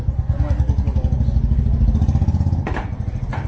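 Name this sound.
engine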